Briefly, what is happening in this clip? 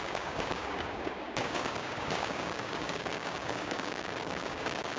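Dense, unbroken barrage of large firecrackers and aerial crackers bursting, so many reports so close together that they merge into one continuous loud crackling din.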